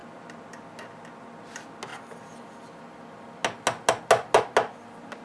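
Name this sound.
tapping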